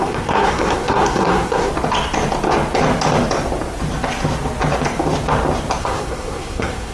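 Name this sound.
hand tools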